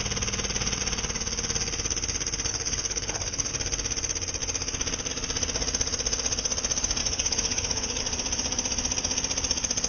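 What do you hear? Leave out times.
Small brass oscillating-cylinder ('wobbler') model engine running fast, its exhaust a steady, rapidly pulsing hiss.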